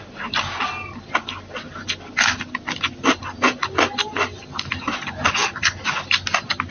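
Close-up mouth sounds of a person chewing a mouthful of rice and stir-fried water spinach: many sharp, wet clicks and smacks in an irregular run, several a second.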